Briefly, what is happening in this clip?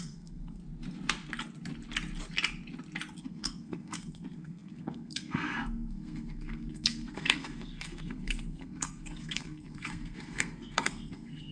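Close-up mouth sounds of someone chewing satay meat, with many sharp, wet mouth clicks. A steady low hum runs underneath.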